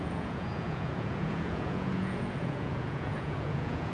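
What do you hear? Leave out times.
Steady city road traffic: a continuous low rumble of engines and tyres from cars, vans and motorbikes on the road beside the pavement.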